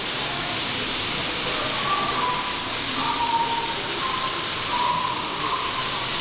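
Steady rushing hiss of N-gauge model trains running on a large layout, with a few faint short wavering tones coming and going.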